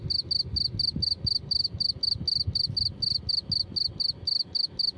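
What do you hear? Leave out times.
Field cricket singing close by.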